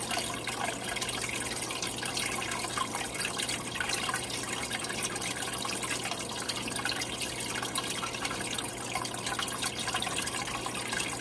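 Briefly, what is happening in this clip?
Aquarium water trickling and dripping steadily, with many small splashes and a low steady hum underneath.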